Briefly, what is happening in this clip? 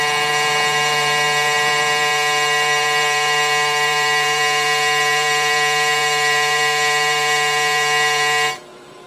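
TIG welding arc from an HTP Invertig 251 on standard, hard-switched DC pulse, giving off a loud, steady, high-pitched tone with many overtones.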